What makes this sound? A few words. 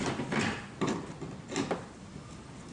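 panel fasteners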